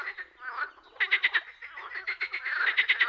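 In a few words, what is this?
frog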